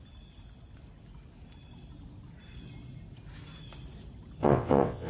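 Heavy cast metal ingot set down on a wooden workbench: three solid knocks in quick succession about four and a half seconds in. Before them, a faint rustle of the gloved hand handling the bar.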